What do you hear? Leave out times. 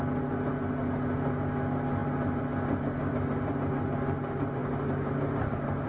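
Interior running sound of a JR 201 series electric train, heard inside a motor car: a steady rumble of wheels on rail with a constant motor hum.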